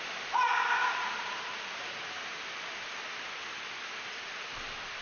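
Steady hiss of a large sports hall during a badminton rally. About half a second in, a brief high-pitched squeal sounds once and fades.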